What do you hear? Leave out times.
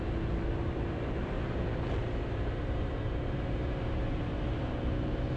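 Honda PCX 125 scooter's single-cylinder engine pulling the bike up to speed, under steady wind and road noise.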